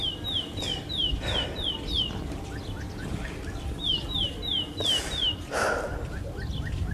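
A bird singing a phrase of about seven quick, high downslurred whistles, given twice about four seconds apart, with a few fainter lower chirps between. A steady low outdoor rumble runs underneath.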